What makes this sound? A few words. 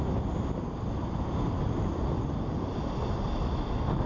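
wind noise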